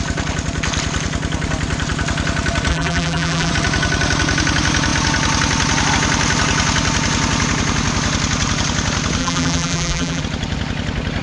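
An engine running steadily at a constant speed with a rapid, even beat.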